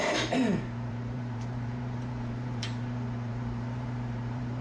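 A man coughs, two quick bursts in the first second, over a steady low hum.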